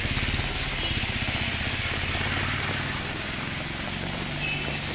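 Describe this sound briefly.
Vehicle engines running on a flooded street, a low pulsing rumble under a steady hiss of rain and water.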